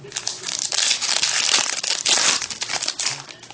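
Foil trading card pack wrapper being torn open and crinkled by hand: a dense run of crackling that starts about half a second in and stops just before the end.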